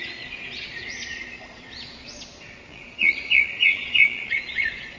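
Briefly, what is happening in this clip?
A bird singing.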